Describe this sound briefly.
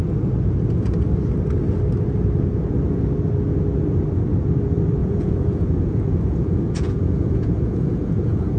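Steady cabin noise inside an Airbus A321 in flight: an even, deep roar of engines and airflow, with a faint steady hum and a couple of faint clicks.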